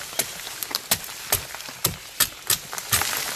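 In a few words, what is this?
knocks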